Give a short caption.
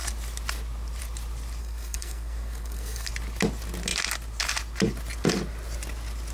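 Stickerless Dayan Guhong 3x3 speed cube being turned by hand.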